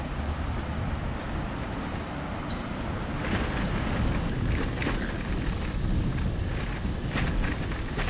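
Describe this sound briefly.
Wind buffeting the microphone outdoors.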